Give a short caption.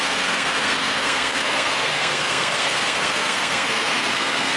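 Steady, even hiss with a faint low hum underneath and no speech, the constant background noise of the room.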